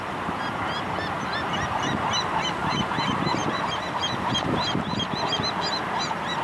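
A flock of gulls calling, many short high-pitched cries overlapping at a rapid pace from about half a second in, over a low steady rumble.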